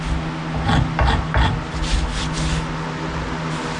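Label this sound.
rasp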